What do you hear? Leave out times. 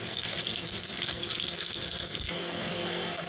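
A metal spoon clinks a few times against a ceramic bowl while stirring a sauce.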